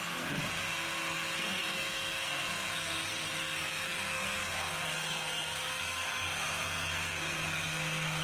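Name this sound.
angle grinder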